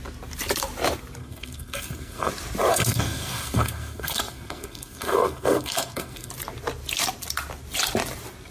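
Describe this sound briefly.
Hands squeezing and pressing slime, giving a stream of wet clicking, popping and squelching sounds.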